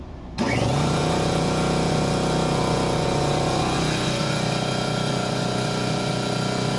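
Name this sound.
air compressor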